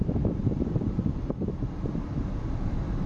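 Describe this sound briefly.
Car driving along, heard from inside the cabin: steady road and engine noise with wind buffeting the microphone.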